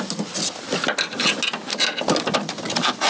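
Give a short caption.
Irregular metallic clicks and knocks of a socket wrench working at an engine-mount bolt that won't come undone.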